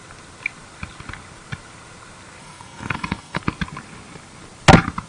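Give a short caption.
Handling a freshly caught fish: scattered small clicks.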